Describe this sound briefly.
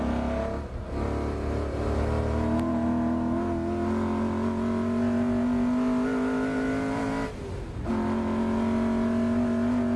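Shelby Cobra's Ford V8 heard onboard under hard acceleration, its pitch climbing steadily through each gear. There are short breaks where the pitch drops back at the shifts, and quieter stretches where the driver lifts off, before it pulls again.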